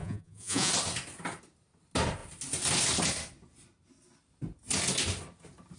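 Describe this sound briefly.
Pliers clicking and scraping against electrical wires at an outlet box as a receptacle is wired: an irregular run of sharp clacks and short rasping scrapes.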